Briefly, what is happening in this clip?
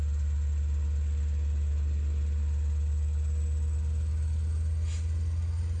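LIRR diesel locomotive of a C3 bilevel train running at the platform with a loud, steady low drone.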